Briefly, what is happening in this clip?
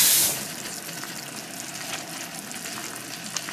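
Chicken and broccoli stir-frying in a hot wok.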